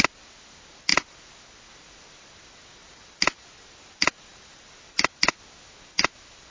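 Computer mouse button clicking, seven sharp single clicks spaced irregularly, two of them in quick succession like a double-click about five seconds in.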